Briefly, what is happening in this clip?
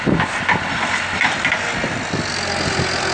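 Engine of a distant skid-steer loader running steadily.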